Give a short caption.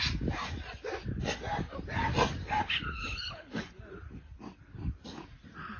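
Mountain gorillas screaming and barking in a fight between silverbacks.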